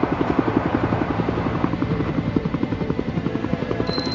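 Helicopter rotor beating rapidly and evenly. Steady tones enter about halfway, and a short high beep sounds near the end.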